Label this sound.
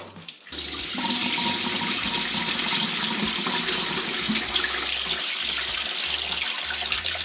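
coolant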